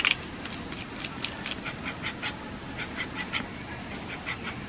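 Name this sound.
fountain pen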